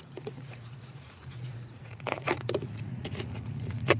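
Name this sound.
rustling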